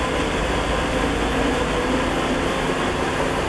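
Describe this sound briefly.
Heavy diesel earthmoving machinery running and working.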